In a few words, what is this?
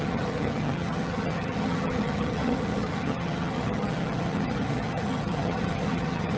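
sledgehammer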